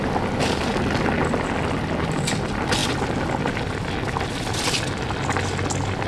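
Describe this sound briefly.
Large pot of mutton stock boiling steadily while soaked basmati rice is poured in from a steel bowl, with a few faint clicks along the way.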